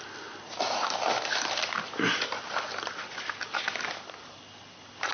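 Hands handling fishing tackle and its packaging on a workbench: irregular rustling and crinkling with small clicks, in a few short bursts.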